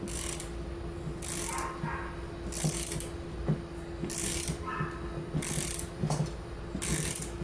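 Small socket ratchet clicking in short repeated back-strokes, about one every second and a half, as it turns off a 3/8-inch nut holding a bracket on a Holley 1940 one-barrel carburetor.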